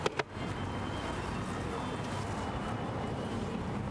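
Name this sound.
traffic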